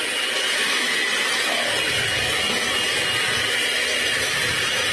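Electric hand mixer running steadily with a high motor whine, its beaters whipping cake batter in a glass bowl.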